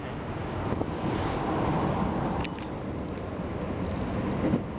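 Interior running noise of a Keikyu New 1000 series train under way: a steady rumble of wheels on rails and car body, with a couple of sharp clicks.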